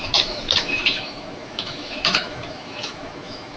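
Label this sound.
computer keyboard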